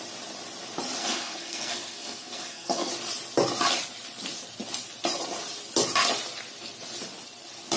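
Metal ladle stirring chicken and ground masala around a metal kadai, scraping and knocking against the pan in irregular strokes about once a second, over a steady sizzle of the curry frying.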